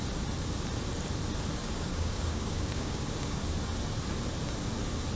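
Steady low background hum with a faint hiss, unchanging throughout.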